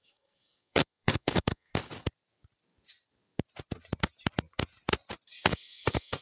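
Spatula knocking and scraping against a stainless steel pan while stirring fried onions and spices, in clusters of sharp clicks. About five seconds in, raw chicken pieces drop into the hot pan and a steady sizzle starts.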